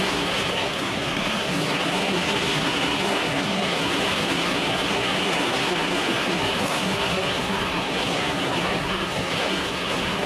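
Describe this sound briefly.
Rain falling on a car's roof and windshield, heard from inside the cabin: a steady hiss with scattered sharper drop hits on the glass.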